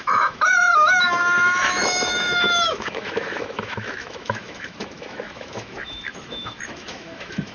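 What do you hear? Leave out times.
Chickens clucking.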